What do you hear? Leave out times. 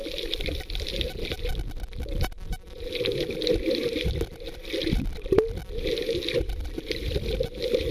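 Water noise from a camera held under water while snorkeling: a steady, muffled sloshing and gurgling.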